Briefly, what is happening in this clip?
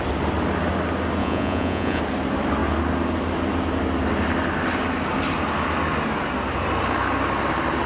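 Diesel engines of a Cat tracked hydraulic excavator and a Cat articulated dump truck running steadily while the excavator digs and loads the truck.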